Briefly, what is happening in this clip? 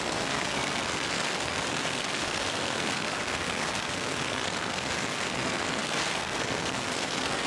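Onboard sound of an Easy Glider Pro RC motor glider in flight: a loud, steady rush of airflow over the plane-mounted camera's microphone, with a faint steady hum from the electric motor and propeller.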